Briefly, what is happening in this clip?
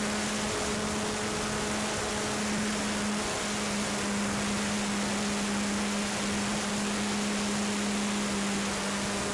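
Model airplane's motor and propeller at full throttle, heard from a camera on board: a loud, steady drone that starts suddenly on the takeoff run and holds one pitch through the climb, over a constant rush of air.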